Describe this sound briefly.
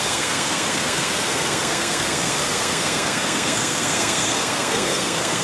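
Steady, even hiss of tropical rainforest ambience.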